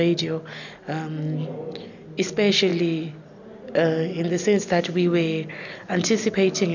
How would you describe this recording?
Sharon Sithole, working in the advocacy office of Radio Dialogue, tells how the women participate in the community radio’s activities locally.